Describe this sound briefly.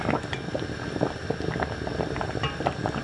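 Water boiling steadily in a pot beneath a stainless-steel colander, while a wooden spoon stirs steaming vegetables in the colander, giving irregular light knocks and clinks against the metal, a few of which ring briefly.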